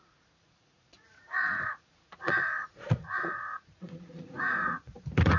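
Crows cawing outside, about five separate caws starting around one and a half seconds in after a near-silent start. A sharp knock near the end is the loudest single sound.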